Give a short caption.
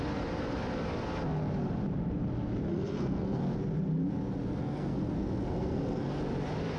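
358 cubic-inch small-block V8 of a dirt modified race car under racing load, heard from inside the open cockpit. It runs loud throughout, its pitch rising and falling again and again as the throttle is opened and lifted lap after lap.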